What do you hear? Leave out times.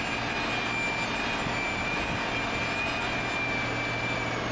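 Street traffic noise from a jam of idling vans and trucks: engines running steadily under a continuous low hum.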